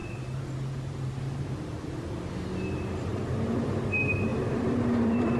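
Low engine rumble of a passing motor vehicle, growing louder toward the end, with a few short, high bird chirps.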